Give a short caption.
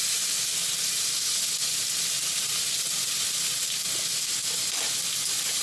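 Pork cartilage searing in a frying pan, a steady sizzle of meat in hot fat, with three sharp clicks spread through it.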